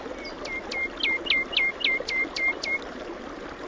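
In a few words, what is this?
rooster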